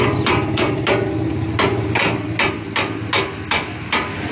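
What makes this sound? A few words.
hammer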